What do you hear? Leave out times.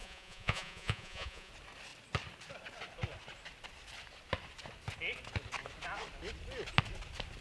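A football being kicked and bouncing on a dirt court during a futnet (nohejbal) rally: a string of single sharp thuds, irregularly spaced, with players shouting between them.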